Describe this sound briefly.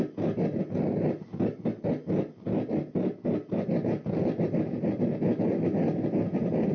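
A gas forge burner that has just been lit, its flame rushing into a firebrick chamber.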